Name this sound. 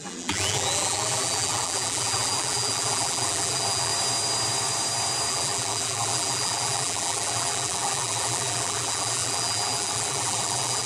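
vacuum cleaner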